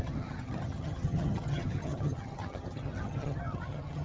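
Horses' hooves clopping on a dirt track as a racehorse is walked beside a pony horse, with a louder low rumble a little over a second in.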